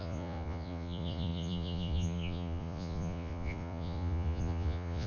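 Wild birds chirping, with short high calls scattered through and a quick run of about eight repeated notes a little after a second in, over a low steady outdoor rumble.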